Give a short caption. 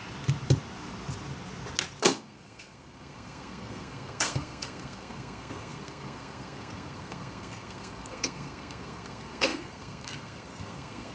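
Scattered light clicks and taps of a Samsung Galaxy S Advance's small plastic and metal parts being handled and fitted as the phone is reassembled, over a steady low hum.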